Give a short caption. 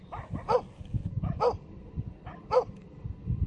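Komondor barking: about nine short, separate barks at an uneven pace, over a low steady rumble.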